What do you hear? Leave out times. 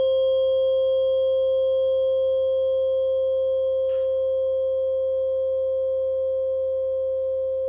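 A 528 Hz tuning fork rings as one steady pure tone and slowly fades.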